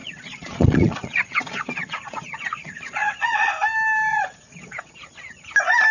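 A flock of four-week-old broiler chickens clucking and peeping, with a low thump about half a second in. Two long, held calls come about three seconds in and again near the end.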